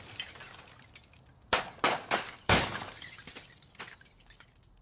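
Glass shattering and breaking. A crash tails off, then four sharp smashes come in quick succession about two seconds in, followed by fragments tinkling down.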